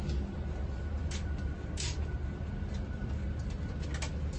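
Steady low rumble of a bus's engine and running gear heard from inside the passenger cabin, with a few light clicks.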